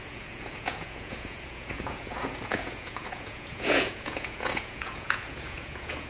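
A dog chewing and biting at a piece of butter brioche bread held in its paws: faint mouth and chewing sounds with scattered small clicks, and one louder burst about three and a half seconds in.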